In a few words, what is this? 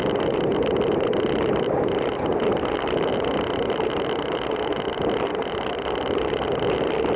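train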